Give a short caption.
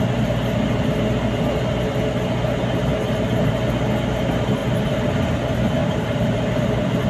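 A truck driving at a steady speed, heard from its cab: an even engine drone and road rumble, with a faint steady hum running through it.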